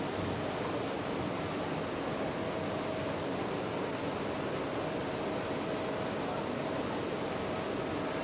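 Steady, even rushing noise like running water, with a faint steady hum under it and a few brief high chirps about seven and a half seconds in.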